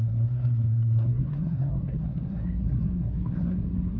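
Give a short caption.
Off-road truck engine driving through soft sand dunes.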